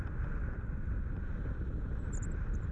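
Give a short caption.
Loud, steady wind buffeting the camera's microphone during a tandem paraglider flight, heaviest as a low rumble.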